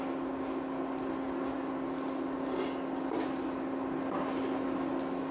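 Kachoris deep-frying in oil with a steady sizzle over a steady low hum. A perforated steel skimmer knocks twice against the kadhai, about a second apart, a little past halfway.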